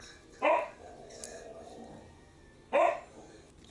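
A dog barks twice, once under a second in and again about two seconds later.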